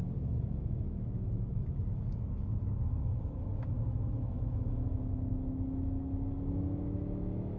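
Car engine and tyre rumble heard from inside the cabin while driving at speed on track. The engine note holds fairly steady through the middle, then climbs in pitch near the end as the car accelerates.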